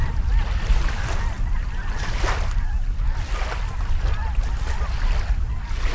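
A large flock of geese calling in flight, many honks overlapping continuously, over a steady low rumble of wind on the microphone.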